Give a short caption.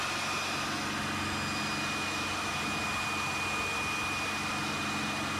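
PACCAR six-cylinder diesel truck engine running at a raised speed, with a high whine that follows the engine speed.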